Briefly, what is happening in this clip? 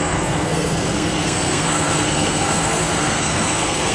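Steady factory-floor machinery noise from an electric-motor assembly line with industrial robots and conveyors: a continuous rumble with a low hum and a faint high whine.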